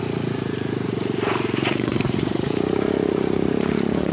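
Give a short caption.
Motorcycle engine running and revving as it is ridden around a dirt lot, its pitch rising and falling with the throttle.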